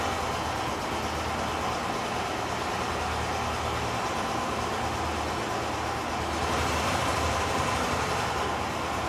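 Yamaha YBR125G's 125 cc single-cylinder four-stroke engine idling steadily, just after a cold start.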